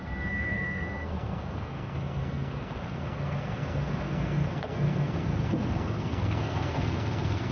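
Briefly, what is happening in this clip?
Hyundai Santa Fe's 3.3-litre GDi V6 idling with a steady low hum.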